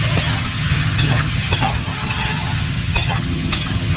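Chicken heads sizzling in hot oil in a wok while a metal spatula stirs them, the spatula clicking against the wok about six times.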